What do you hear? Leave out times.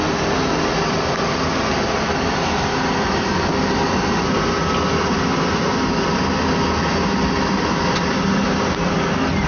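Steady drone of an airliner cabin in flight, engine and airflow noise heard from inside the lavatory, with a few faint steady hums in it.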